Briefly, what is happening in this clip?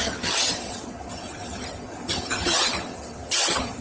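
Saran wrap (plastic cling film) crinkling and rustling in several short bursts as layers are pulled and unwound by hand from a wrapped bundle.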